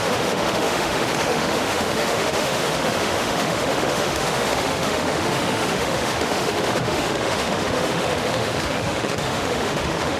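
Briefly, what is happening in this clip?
Onboard sound of a Peugeot racing prototype at speed on track: a steady, loud mix of the car's engine running and wind rushing over the microphone.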